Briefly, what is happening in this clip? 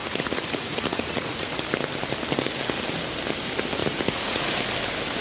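Heavy rain falling steadily onto standing floodwater: a dense, even hiss of splashing drops.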